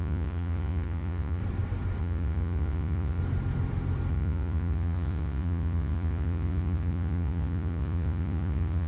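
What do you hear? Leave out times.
Steady low rumble of heavy engines, with faint steady whining tones above it.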